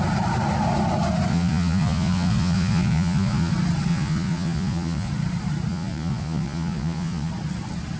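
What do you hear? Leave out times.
Steady low rumble of motor traffic that swells and fades as vehicles pass, with faint voices.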